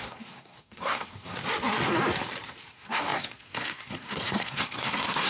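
Rummaging: several bursts of rustling and scraping as things are handled and moved about.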